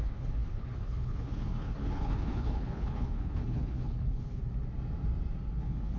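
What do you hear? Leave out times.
Steady low rumble of a car's engine and tyres heard from inside the cabin while driving.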